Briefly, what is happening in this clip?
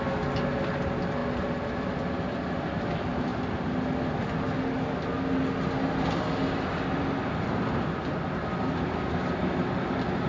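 Steady engine drone and road noise heard from inside an intercity bus cruising on a highway, with one short thump late on.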